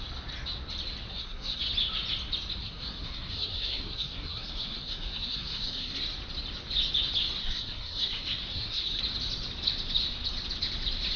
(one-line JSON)
{"title": "大恩公園, Tainan City - in the Park", "date": "2017-02-18 14:40:00", "description": "The sound of birds, Playing snooker", "latitude": "22.97", "longitude": "120.21", "altitude": "26", "timezone": "GMT+1"}